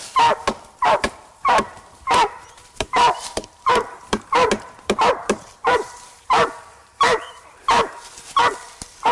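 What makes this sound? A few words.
dog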